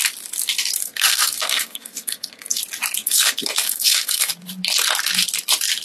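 Crinkly plastic sticker packet being picked at and worked open by hand: irregular crackling and crunching of the wrapper, in short scratchy bursts.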